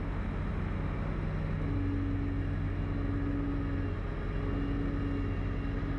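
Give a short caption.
A heavy vehicle engine running steadily at low speed as the self-propelled sand bedder creeps down the trailer ramps.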